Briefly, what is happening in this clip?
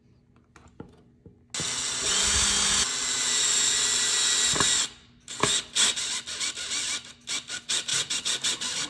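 Cordless drill driving a screw into the toe of a platform sandal.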